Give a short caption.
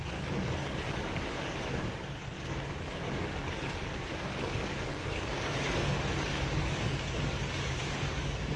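Heavy rain pouring onto a moving car's roof and windscreen, heard from inside the cabin as a steady hiss, with a steady low hum of the vehicle underneath.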